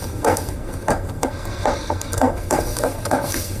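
Small precision screwdriver driving a tiny screw into a plastic model part, making short clicks about three times a second with each turn of the handle.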